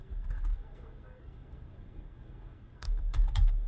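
Computer keyboard keys clicking: a few scattered keystrokes in the first second, then a quick run of about half a dozen about three seconds in, over a steady low hum.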